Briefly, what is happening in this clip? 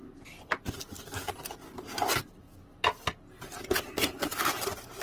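Cardboard packaging and plastic bags being handled as items are lifted out of a box.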